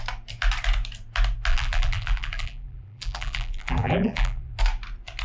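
Typing on a computer keyboard: runs of quick keystrokes broken by short pauses, with a longer gap a little past the middle.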